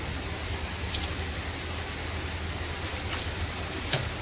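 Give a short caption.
Pieces of pig trotter dropped one after another into a steel stockpot of liquid.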